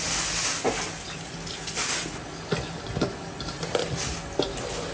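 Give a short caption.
Kitchen preparation sounds: water running and splashing on and off, with scattered clinks and knocks of dishes and utensils.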